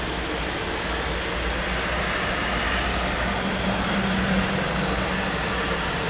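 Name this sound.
backhoe engine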